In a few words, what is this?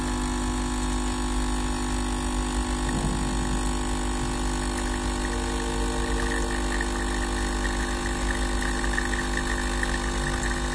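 espresso machine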